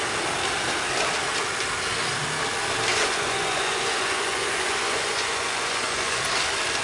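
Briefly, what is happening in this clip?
ILIFE V7S robot vacuum running on a hard wooden floor, a steady whir of its motor and brushes picking up scattered rolled oats and powder.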